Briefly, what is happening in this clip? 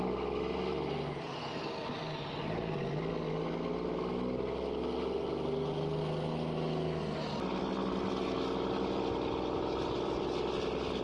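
Mack truck's diesel engine pulling a lowboy trailer uphill. The revs climb and fall back several times.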